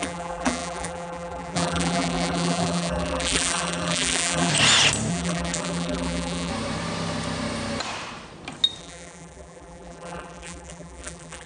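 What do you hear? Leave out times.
Impact wrench spinning off the staked nut on a shaft of a Mazda RX-7 (FD) five-speed transmission.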